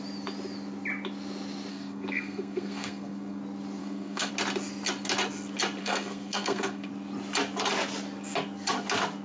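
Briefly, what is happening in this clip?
H-frame hydraulic shop press being pumped by hand to press a steel hub into its flange.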